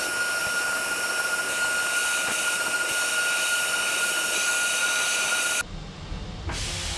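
CNC milling machine spindle running with a steady high whine and hiss as a small end mill works an aluminium plate. About five and a half seconds in, the sound breaks off abruptly to a quieter, lower hum.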